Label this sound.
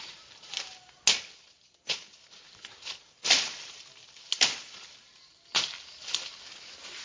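footsteps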